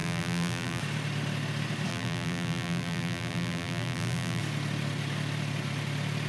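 2013 Kawasaki Z800's inline-four engine idling steadily.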